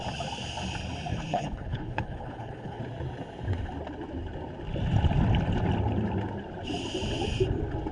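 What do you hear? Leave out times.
Scuba diver breathing underwater through a regulator.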